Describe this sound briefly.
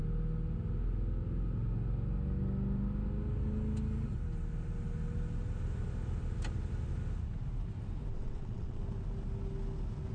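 1972 Chevrolet C10 pickup driving, its engine running steadily under road and wind noise.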